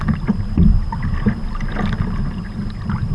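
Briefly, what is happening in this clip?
Sea kayak paddling: the paddle blades dip and splash, and water slaps against the hull over a steady low rumble of wind and water.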